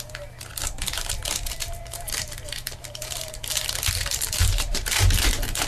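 Foil trading-card pack wrapper crinkling and tearing as it is opened by hand, with cards slid and shuffled between the fingers. The crackling is busiest in the second half, with one sharp, loudest crackle shortly before the end.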